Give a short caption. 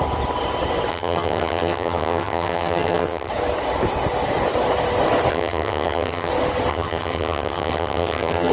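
Howrah–Haldia suburban electric local train running along the track, its wheels clacking over rail joints above a steady rumble.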